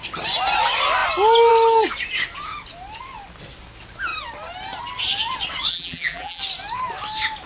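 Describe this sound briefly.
A troop of macaques calling over one another with many short rising-and-falling squeaks and chirps.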